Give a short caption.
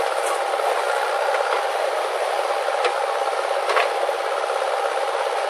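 JCB backhoe loader's diesel engine running steadily while it loads soil into a tractor trolley.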